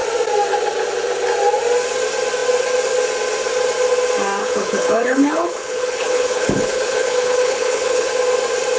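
Stand mixer switched on and running steadily at one speed, its motor whine holding a constant pitch as it mixes flour into butter-cake batter. A short rising sound breaks in briefly about four and a half seconds in.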